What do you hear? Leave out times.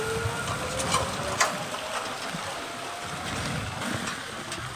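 Close street traffic: motorcycle, auto-rickshaw and car engines pulling through, their engine notes rising slowly, with a few sharp knocks.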